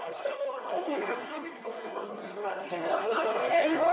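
Several men's voices talking over one another in continuous, overlapping chatter.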